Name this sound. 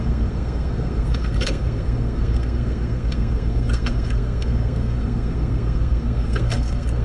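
machinery hum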